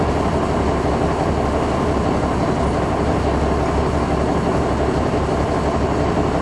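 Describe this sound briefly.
Caterpillar C9 ACERT inline-six diesel engine of a Neoplan AN459 articulated transit bus, heard from inside the bus, running steadily with a constant engine hum and road rumble.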